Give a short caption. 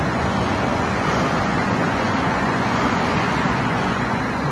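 Steady outdoor road-traffic noise.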